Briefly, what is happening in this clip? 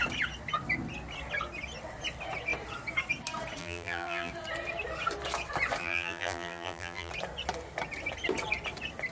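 Young chicks peeping over and over in short high chirps while they eat, mixed with many sharp taps of pecking.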